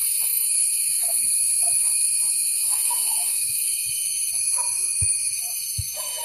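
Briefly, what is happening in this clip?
A steady, loud, high-pitched drone of forest insects in chorus, with faint scattered short sounds underneath.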